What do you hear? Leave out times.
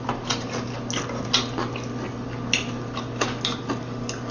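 Close-miked chewing and biting of crispy fried chicken wings: irregular crisp crunches and wet mouth sounds.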